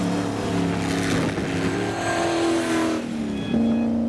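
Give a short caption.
Engines of off-road racing 4x4s revving up and down as they drive over sand humps, their pitch rising and falling several times, with wind buffeting the microphone.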